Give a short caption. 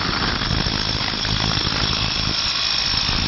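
Hilti electric concrete breaker hammering steadily, its chisel chipping up a concrete floor.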